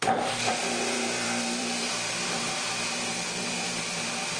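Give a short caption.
Steel bar being ground on a home-built 2x72 belt grinder with a worn 60-grit ceramic belt, driven by a 1.5 hp single-phase 3450 RPM motor.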